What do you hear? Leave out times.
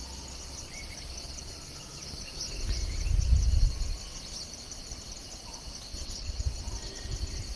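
A steady chorus of insects, a high, finely pulsing drone, with scattered faint bird chirps.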